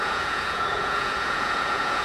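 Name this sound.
motorcycle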